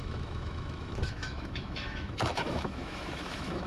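Anchor chain and gear knocking and clinking in a small boat: a sharp knock right at the start, a few light clicks, then another sharp knock about two seconds in. A steady low rumble of wind on the microphone runs underneath.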